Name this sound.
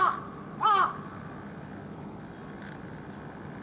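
crow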